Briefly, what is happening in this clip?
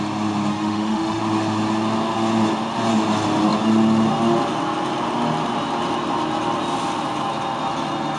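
Claas Jaguar 940 self-propelled forage harvester working under load, its engine and chopper running steadily as it picks up and chops grass.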